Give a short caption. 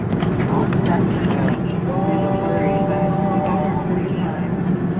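Airbus A330-200 airliner cabin at the gate: a steady low hum of the aircraft's ventilation.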